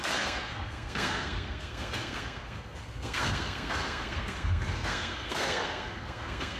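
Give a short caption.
A squash ball being hit back and forth.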